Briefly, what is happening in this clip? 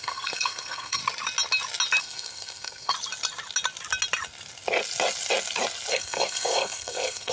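Garlic cloves sizzling as they fry in hot oil in a clay pot, with a steel ladle scraping and stirring them against the pot in two spells of quick strokes.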